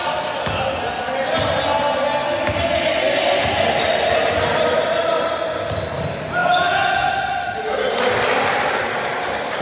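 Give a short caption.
Basketball being dribbled on a wooden sports-hall floor.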